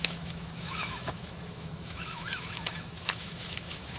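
Footsteps and rustling through grass and dry leaves while walking behind a tracking dog on a leash, with a few sharp snaps or clicks and faint wavering calls in the background.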